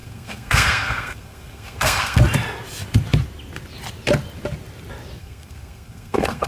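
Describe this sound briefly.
An axe splitting firewood rounds on a chopping block.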